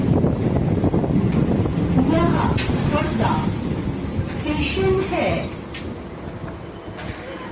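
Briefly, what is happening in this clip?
Electric suburban local train (EMU) heard from inside the coach, running with a loud, steady rumble of wheels on rail.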